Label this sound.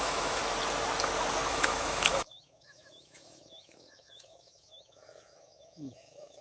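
field ambience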